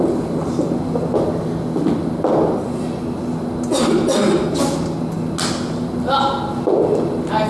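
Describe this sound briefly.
Irregular knocks and thumps on a stage floor, such as footsteps and stomps, over a low steady hum in a hall.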